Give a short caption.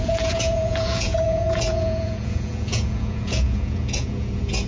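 Semi truck's diesel engine running from inside the cab, its note shifting a few times as it moves.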